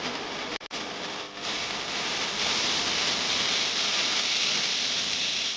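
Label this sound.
hiss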